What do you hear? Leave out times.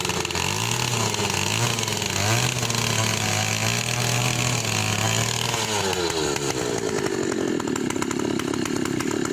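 Oshima 2PS earth auger's two-stroke petrol engine running at high revs while the auger bores into soil, its pitch dipping and rising as the load changes.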